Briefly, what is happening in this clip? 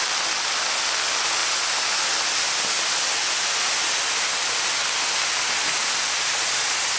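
Sliced bacon sizzling on a hot flat-top griddle: a steady hiss with no breaks.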